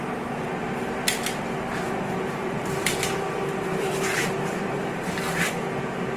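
Steady machine hum with several fixed pitches, broken by a few faint clicks and short rustles.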